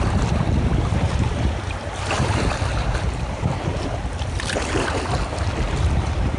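Kayak paddle strokes: the blade dipping into the sea and splashing beside an inflatable kayak's hull, a stroke about every two and a half seconds, over a steady rumble of wind on the microphone.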